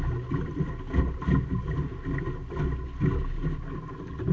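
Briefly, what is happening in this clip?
Wind rumbling on the microphone, with water splashing and slapping against the hull of a small wooden Optimist sailing dinghy under way, and occasional light knocks.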